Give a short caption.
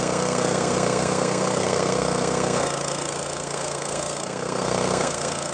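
Gas pressure washer with a Honda-clone engine running steadily, with the hiss of its water spray.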